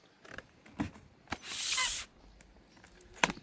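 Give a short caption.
Cardboard packaging being handled and opened.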